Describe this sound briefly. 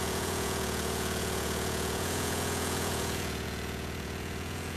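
Honda Helix 250 scooter's single-cylinder four-stroke engine running with dish soap in the crankcase in place of engine oil.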